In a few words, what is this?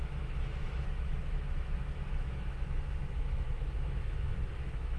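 minibus engine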